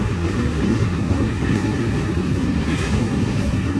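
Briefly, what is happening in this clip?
Freight train's boxcars rolling past close by, a steady, loud rumble of wheels on rail.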